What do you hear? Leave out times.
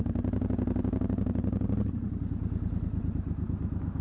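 Triumph Scrambler 1200 XC's 1200 cc parallel-twin engine running at low revs in slow traffic.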